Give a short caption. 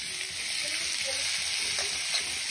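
Sliced onions sizzling as they hit hot oil in an aluminium kadai.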